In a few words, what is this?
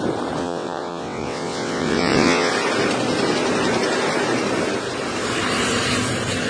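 helicopter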